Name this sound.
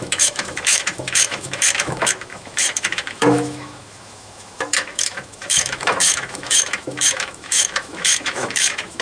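ratchet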